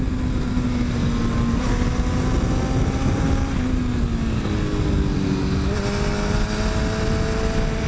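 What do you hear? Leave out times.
Sport motorcycle engine running hard on a race track, its note falling as the throttle rolls off and climbing again through the corners, with a few sudden steps in pitch at gear changes. A heavy rush of wind and road noise runs underneath.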